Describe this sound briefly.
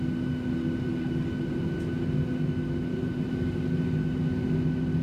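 Boeing 737-600's CFM56-7B jet engines idling, heard inside the cabin by the wing: a steady hum and rumble with several constant whining tones.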